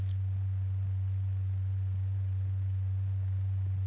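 Steady low pure tone, held at one pitch and level: the audible sound driving the stretched membrane and keeping the lycopodium powder in circulation.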